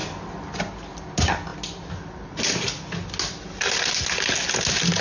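A plastic bag of oat flakes crinkling loudly as it is handled, starting about four seconds in. Before that, a few light knocks and handling sounds.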